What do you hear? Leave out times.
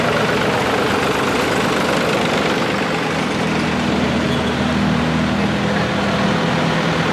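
Diesel engines of several modern farm tractors driving past one after another, a John Deere passing right beside: a steady, loud engine drone.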